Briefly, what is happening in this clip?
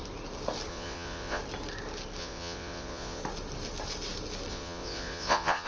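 Egg and hash brown sizzling in a frying pan on a camping gas stove while being stirred and mashed with a utensil.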